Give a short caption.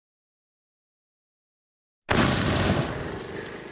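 Two aerial firework shells bursting.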